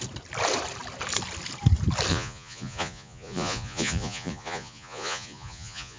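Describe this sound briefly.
Water slapping and splashing against a small fishing boat's hull, with irregular knocks and clunks on board.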